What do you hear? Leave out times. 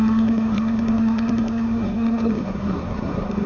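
Kawasaki ZX-25R's inline-four engine revving hard under acceleration.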